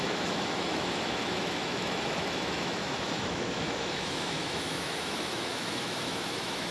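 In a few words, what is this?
subway train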